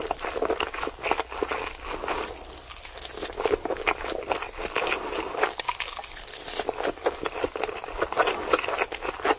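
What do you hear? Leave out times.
Close-miked slurping and chewing of spicy instant noodles: wet sucking and smacking with many quick clicks, continuing throughout.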